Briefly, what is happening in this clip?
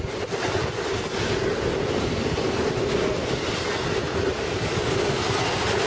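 Union Pacific intermodal freight train of truck trailers on flatcars passing at speed: a steady rumble of wheels on rail, clattering over the rail joints, with a constant humming tone running through it.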